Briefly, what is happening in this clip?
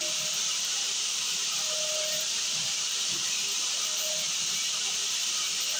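Hydraulic idiyappam press running.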